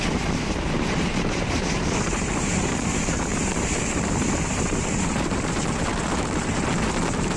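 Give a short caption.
Steady rumble and rushing wind of a moving vehicle at speed, loud and unbroken.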